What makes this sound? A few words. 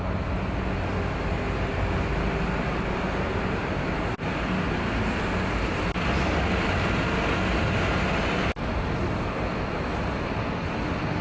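bus engine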